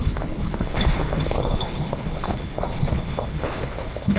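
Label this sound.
chalkboard eraser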